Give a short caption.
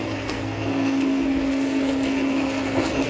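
Worx 40-volt cordless electric lawn mower running while being pushed across grass and cutting.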